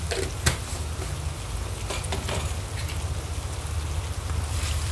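Spiced gulai broth simmering in a wok, a fine steady bubbling like light rain, over a steady low hum. There is one sharp click under a second in, and a few fainter ones later.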